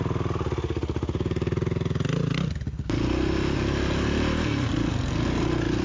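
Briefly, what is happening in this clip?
ATV engine running as the quad is ridden along a dirt trail, its pitch rising and falling with the throttle.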